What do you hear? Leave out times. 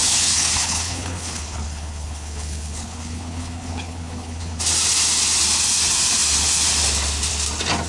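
Hydraulic excavator's diesel engine running steadily, its hydraulics whining faintly. Three spells of crashing and scraping of broken timber and corrugated metal sheets as the machine works the demolition rubble.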